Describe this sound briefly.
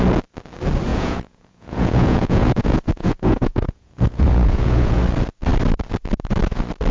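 Loud static hiss from an analog FPV video link's audio channel, cutting out abruptly to silence many times at irregular intervals.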